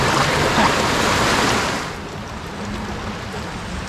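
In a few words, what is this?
creek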